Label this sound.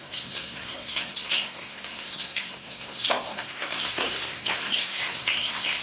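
deep frying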